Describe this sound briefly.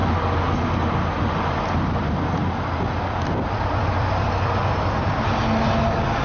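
Class 70 diesel locomotive running light engine, its GE PowerHaul diesel engine running steadily as it passes and moves off. A deep low drone throughout, with a faint whine slowly rising in pitch.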